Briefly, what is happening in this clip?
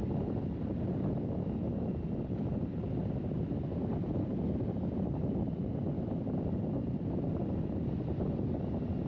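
Riding on a Honda Gold Wing motorcycle: heavy wind rushing over the microphone with the engine and tyres running underneath.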